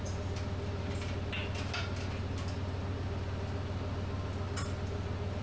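A few light metal clinks and taps as steel parts on a plow frame are handled, over a steady low hum.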